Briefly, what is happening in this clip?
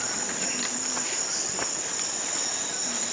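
A steady, high-pitched chorus of insects.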